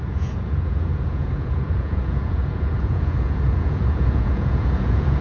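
Car cabin noise, a steady low rumble of engine and road heard from inside the moving car.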